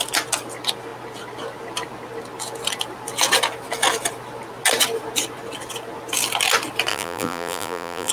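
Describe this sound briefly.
Scissors snipping through painted paper: a long run of short, irregular snips, some coming in quick clusters.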